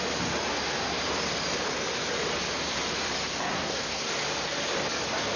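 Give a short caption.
Bakery bread line's conveyors and crate-handling machinery running: a loud, steady, even machine noise with no separate knocks or bangs.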